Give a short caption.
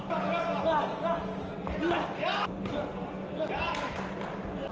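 Voices shouting and calling around a boxing ring in a large echoing hall, with several sharp thuds of gloved punches landing.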